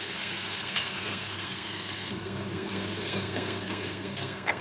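Spice masala of onion, ginger-garlic paste and ground spices sizzling loudly in hot oil just after a splash of water, stirred with a metal spatula. The sizzle eases a little about two seconds in, and a couple of sharp spatula scrapes come near the end.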